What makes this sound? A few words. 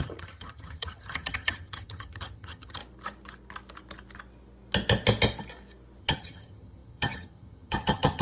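fork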